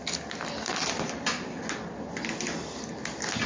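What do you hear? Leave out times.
Clear plastic binder pocket pages crinkling and rustling as trading cards are handled over the open binder: faint, scattered crackles and clicks.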